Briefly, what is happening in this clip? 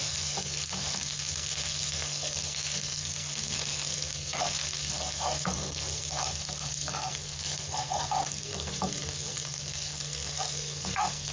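Small dried omena fish and onions sizzling in plenty of hot oil in a frying pan, with a metal spoon clicking and scraping against the pan as they are stirred.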